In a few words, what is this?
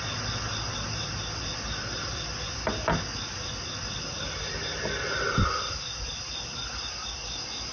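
lighter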